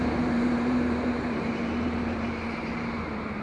Aleja Piastow, Szczecin, Poland
Tram, bus and passing cars.
24 September 2010, ~23:00